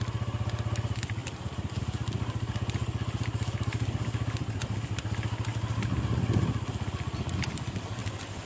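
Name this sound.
motorcycle engine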